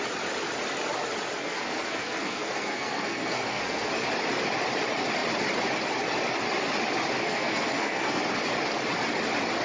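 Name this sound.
rain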